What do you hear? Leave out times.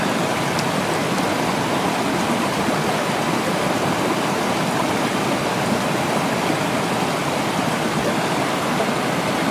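Mountain stream spilling over small rock ledges in low cascades: a steady rush and splash of running water.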